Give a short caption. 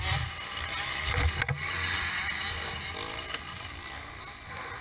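Thumps and scrapes of a dirt-bike crash, heard from a helmet camera as rider and motorcycle tumble into brush.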